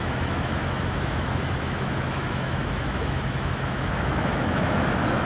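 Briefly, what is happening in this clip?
Small sea waves breaking and washing up over a sandy beach: a steady, even hiss of surf.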